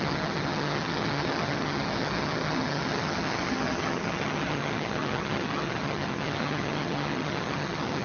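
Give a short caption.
Canal water rushing and churning white as it pours over a fall, a steady even rush with no breaks.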